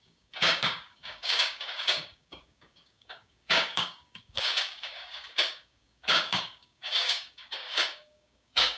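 Nerf Zombie Strike Doominator blaster being primed and fired repeatedly: a dozen or so sharp plastic clacks and pops, some in quick clusters, with short silences between.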